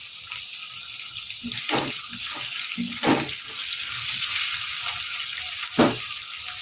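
Potato pieces frying in hot oil in a non-stick wok with a steady sizzle. A spatula stirs them, giving a few short scrapes against the pan, the loudest near the end.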